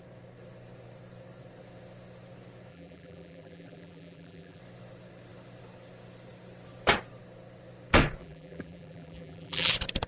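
Steady low electrical hum, broken about two-thirds of the way in by two sharp knocks about a second apart, then a brief clatter just before the end.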